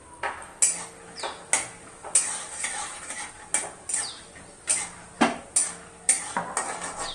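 Spoon clinking and scraping against a metal kadai as peanuts are stirred in hot mustard oil, an irregular run of knocks about two or three a second.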